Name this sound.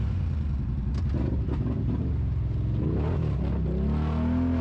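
ATV engine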